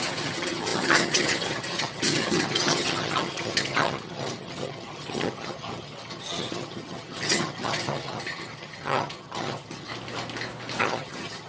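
A litter of six-week-old boxer puppies eating dry kibble from metal bowls: faint, irregular clicks, crunching and shuffling.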